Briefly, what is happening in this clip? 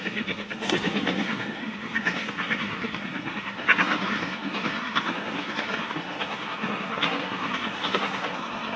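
Narrow-gauge steam tank locomotive working hard as it hauls a passenger train past, its exhaust beating in a fast, even rhythm.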